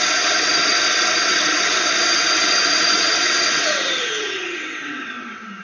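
Self-emptying base of an iRobot Roomba j7+ Combo running its suction motor to empty the robot's dust bin into the base's bag. It runs loudly and steadily, then from about three and a half seconds in it spins down, its whine falling in pitch as it fades near the end.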